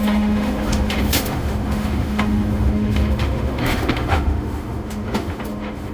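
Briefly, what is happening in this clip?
Steady low hum of a stationary ICE high-speed train's onboard systems heard inside the carriage, with scattered clicks and knocks from passengers boarding.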